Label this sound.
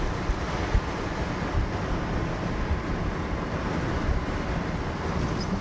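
vehicle interior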